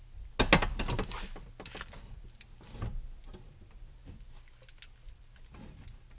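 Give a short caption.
Knocks, thuds and rattles as a bucket seat is set down and shifted on its loosely bolted seat bracket and a person settles into it.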